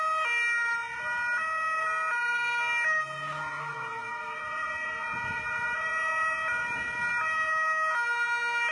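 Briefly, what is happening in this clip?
Italian police cars' two-tone sirens alternating steadily between a high and a low note.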